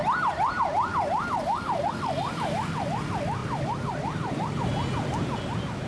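Emergency vehicle siren in a fast up-and-down yelp, about three sweeps a second, fading away near the end, over the rumble of street traffic.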